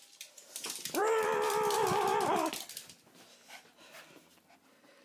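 Small dog giving one long howl, starting about a second in and lasting about a second and a half, its pitch wavering near the end, with light clicks and rustling around it.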